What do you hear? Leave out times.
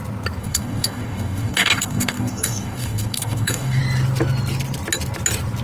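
A metal spoon and fork clinking and scraping against a ceramic plate as chopped leaves are mixed with egg, in irregular sharp clinks.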